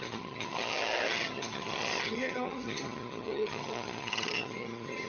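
Hercules HE 360-5 five-thread industrial overlock machine sewing a test seam in chiffon, in two short runs of whirring stitching over the steady hum of its motor. The seam is a check of the rear chain-stitch tension, which has just been tightened.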